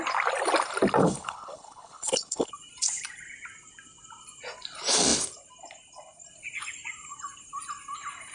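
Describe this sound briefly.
Gill net being hauled hand over hand out of the water into a small boat: water dripping and splashing off the wet mesh, with a few louder splashes.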